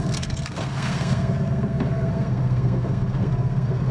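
Outboard motor on a small boat running steadily at speed, a constant low engine hum with some splashing or wind noise in the first second.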